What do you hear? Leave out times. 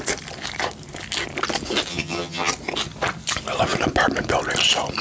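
Close-miked chewing and biting of a bacon cheeseburger: soft, wet mouth sounds and smacks with irregular clicks.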